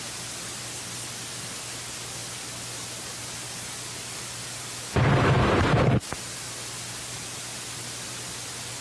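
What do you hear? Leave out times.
Steady hiss and low hum from a microphone feed.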